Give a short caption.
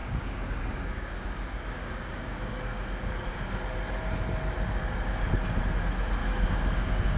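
TransPennine Express Class 185 diesel multiple unit passing through on the far line, its diesel engines running under a low rumble of wheels on rail.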